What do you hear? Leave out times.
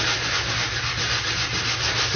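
Drywall joint compound on a patched wall being sanded by hand in rapid, even back-and-forth strokes. The light sanding feathers the patch's edges into the wall to ready it for paint.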